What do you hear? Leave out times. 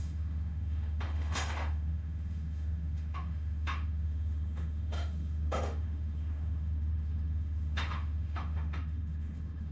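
A ceramic serving platter clinking and clicking a few times as it and the fried samosas on it are handled, over a steady low hum.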